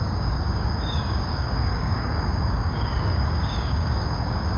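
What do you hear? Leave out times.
Steady high-pitched chorus of insects trilling without a break, over a steady low background rumble.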